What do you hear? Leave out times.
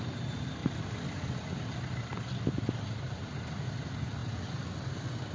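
Road traffic, motorcycles and trucks running as they cross the railway tracks, with a few short knocks.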